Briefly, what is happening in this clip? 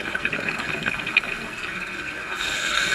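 Scuba diver breathing through a regulator underwater.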